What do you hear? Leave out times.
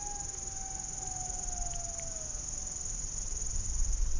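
Golden jackals howling in the distance.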